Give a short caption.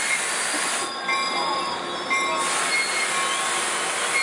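Metrolink bilevel passenger train rolling slowly into the platform to a stop, its brakes squealing in a few high steady tones that come and go over a steady hiss.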